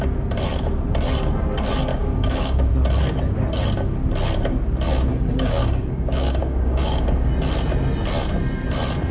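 Hydrajaws M2008 hydraulic pull-out tester being cranked by hand: its handle ratchets in a steady rhythm of about two clicks a second as it loads an epoxy-bonded M6 threaded rod toward failure.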